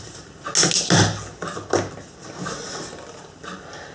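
Things being handled on a table: a quick pair of sharp knocks or clicks about a second in and another just before the two-second mark, then faint shuffling.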